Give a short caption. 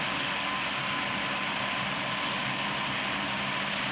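Tractor engine running steadily as it pulls and drives a Krone trailed mower through the field, with a steady high tone above the engine.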